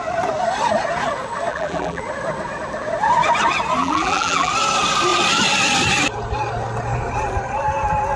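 Electric motor and gearbox of an RC scale trail truck whining as it drives, wavering in pitch. Its pitch rises and it gets louder about three seconds in, then drops abruptly about six seconds in to a quieter, steadier whine.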